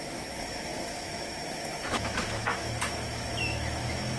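Steady hiss of a lit propane burner heating a pan of frying grease, with a few sharp knocks and clicks about two to three seconds in and a low hum that starts about two seconds in.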